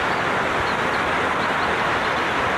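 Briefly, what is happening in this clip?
Gentle ocean surf washing onto a beach, a steady even hiss with no breaks.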